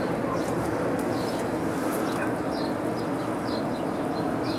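Steady outdoor background rush with a few short, faint bird chirps scattered through it.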